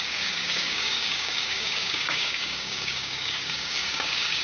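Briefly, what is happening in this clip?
Gota fish pieces frying in hot mustard oil: a steady sizzle with fine crackling, and a few sharp spattering pops.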